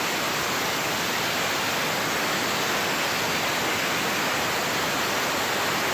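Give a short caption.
Sandblasting nozzle firing walnut-shell media with compressed air against a painted concrete wall: a loud, steady hiss.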